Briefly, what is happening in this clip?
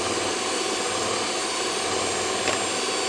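Kenwood electric hand mixer running steadily, its twin beaters whisking egg whites and sugar in a bowl.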